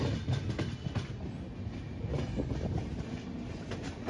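Steel wheels of a moving Indian Railways passenger coach clattering over the track, loud and close through an open coach door, with a dense rumble and frequent sharp clicks.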